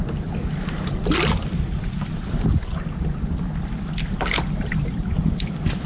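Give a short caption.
Steady wind rumbling on the microphone and water against a fishing kayak.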